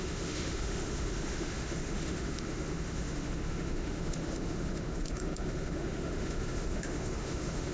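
A hand working in shallow flood water among aquatic weeds, making a few faint splashes and drips over a steady low rumble.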